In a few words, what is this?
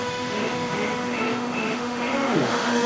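machine hum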